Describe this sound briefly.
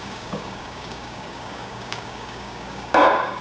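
Fried rice and vegetables sizzling steadily in a nonstick skillet.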